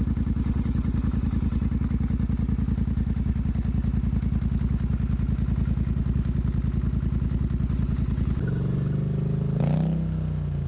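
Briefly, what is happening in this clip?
Polaris Scrambler XP 1000's parallel-twin engine idling steadily through Big Gun EVO-U dual exhausts.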